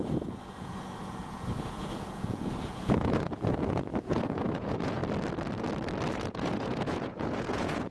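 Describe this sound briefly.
Strong, gusty thunderstorm wind buffeting the microphone: a loud, steady rush with sudden gusts.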